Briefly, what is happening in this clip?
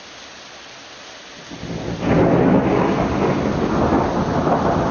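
Steady rain hiss with a low distant thunder rumble.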